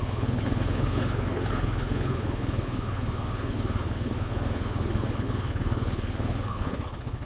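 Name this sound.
engine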